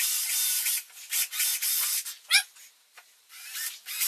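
Cordless drill boring small pilot holes through the aluminium lid of a Givi Trekker top case: several short bursts of the bit cutting into the metal, with a brief rising squeal about two and a half seconds in and a pause just after three seconds.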